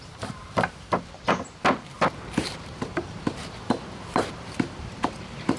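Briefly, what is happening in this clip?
Stone mortar and pestle pounding spices for a marinade paste.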